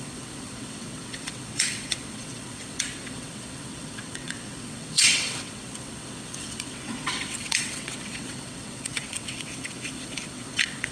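Small hard plastic toy pieces clicking as they are handled and pressed together: about five separate sharp clicks a second or more apart, the loudest about halfway through.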